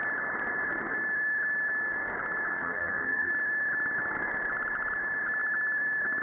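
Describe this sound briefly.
Shortwave radio receiver audio of a digital-mode data signal, here a picture being transmitted. It is heard as a steady high whistle over a rushing, fluttering hiss of static that holds level throughout.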